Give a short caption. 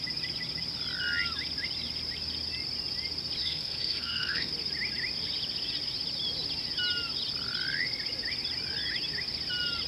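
Outdoor wildlife ambience: a steady high-pitched insect drone under many overlapping bird chirps.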